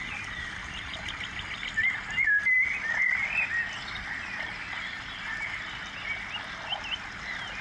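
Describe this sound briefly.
Small birds chirping in short runs of quick chirps several times over, against a steady background hiss.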